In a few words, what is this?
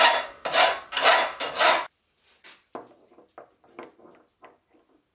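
hand file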